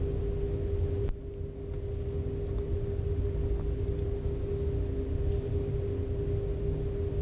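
Steady machinery hum with a constant mid-pitched tone over a low rumble, broken by a single sharp click about a second in.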